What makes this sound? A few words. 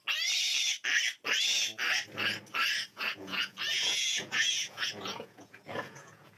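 piglet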